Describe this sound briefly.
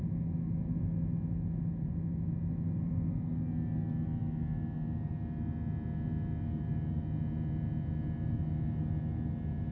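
Airbus A321 jet engines.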